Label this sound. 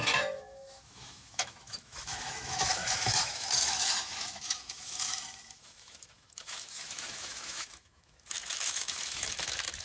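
oven door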